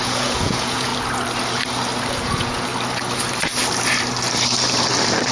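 Small pond waterfall trickling and splashing as water spills from shell spouts into the pond, over a steady low hum. A few sharp clicks stand out, the loudest nearly three and a half seconds in.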